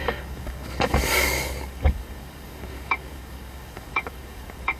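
Three short, sharp clicks about a second apart from a Launch CRP 429C scan tool as its touchscreen is tapped, after a sniff and a soft knock in the first two seconds.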